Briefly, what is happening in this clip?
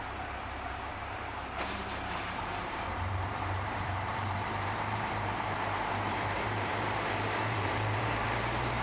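Diesel railcar pulling away.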